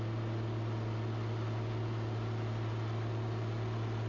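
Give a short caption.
Diesel engine of a large farm machine running steadily at constant speed: a deep, even drone that holds its pitch throughout.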